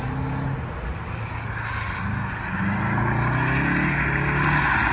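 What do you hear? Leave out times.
Subaru WRX drift car's engine revving up and falling back again and again as the car slides sideways, with tires squealing through the slides.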